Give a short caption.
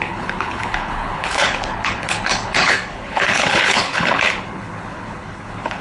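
Paper and plastic food packets rustling and crinkling as they are handled and set down on a countertop, with clicks and knocks of items being placed, in irregular bursts with short pauses between.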